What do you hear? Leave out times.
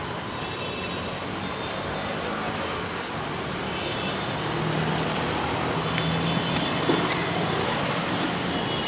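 Street traffic.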